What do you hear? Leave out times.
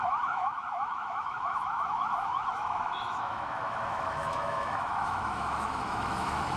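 Ambulance siren in street traffic.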